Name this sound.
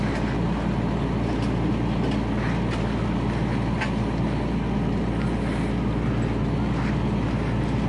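fire engine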